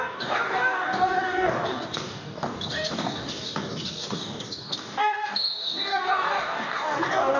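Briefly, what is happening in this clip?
Basketball being dribbled and bounced on a hardwood gym court during play, a run of short sharp bounces in a large gym, under people's voices.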